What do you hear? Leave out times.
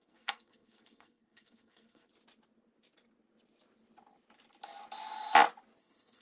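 Pine chair parts being handled and set on a workbench: scattered wooden knocks, bumps and scrapes.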